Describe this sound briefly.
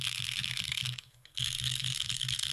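Typing on a WilbaTech Salvation leaf-spring-mounted 60% custom mechanical keyboard with lubed BCP (Black Cherry Pie) linear switches and GMK keycaps: a dense, fast clatter of keystrokes.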